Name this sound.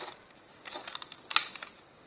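Lego model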